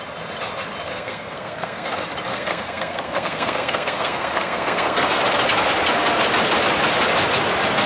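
Miniature passenger train rolling past on an elevated track, getting louder as it approaches. In the second half the cars' wheels click rapidly over the rail joints.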